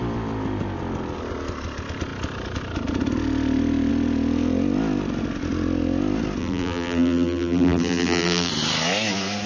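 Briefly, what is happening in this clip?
Two-stroke KTM enduro dirt bike engine being ridden, its revs rising and falling again and again through the throttle and gear changes.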